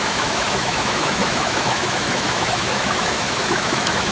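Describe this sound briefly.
Forest stream flowing, a steady, even sound of running water.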